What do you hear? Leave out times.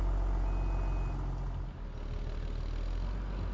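Case IH 1455 tractor's diesel engine running under load as it pulls a trailed sprayer out of a soft, wet plot where it had started to bog down.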